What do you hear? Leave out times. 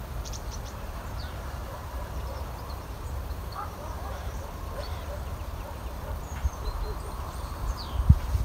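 Mixed finch flock of Eurasian siskins, goldfinches, greenfinches and serins calling: faint, scattered high twittering calls throughout. Occasional low thumps on the microphone.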